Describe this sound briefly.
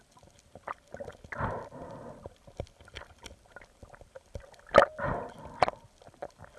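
Underwater sound of water moving.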